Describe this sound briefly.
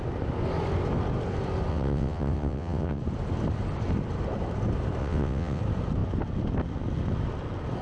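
Wind buffeting the microphone on a moving motor scooter, over the scooter's engine and the surrounding street traffic.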